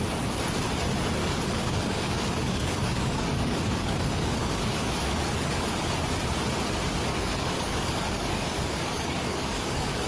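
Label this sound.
rain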